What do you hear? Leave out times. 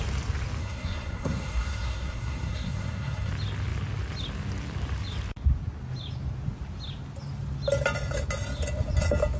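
Chicken sizzling steadily in a frying pan over a charcoal brazier.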